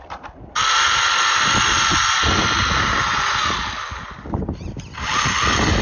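Small electric motor in an SCY 16303 RC drift car running while the car is held in hand: it starts suddenly into a loud, steady high whine, which drops in pitch and fades about three seconds later, then comes back in a shorter second burst near the end.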